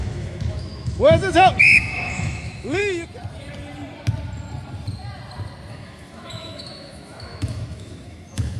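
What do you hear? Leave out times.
Basketball being dribbled on a hardwood sports-hall floor during a game, with players' shoes squeaking and young voices calling out, all echoing in the hall.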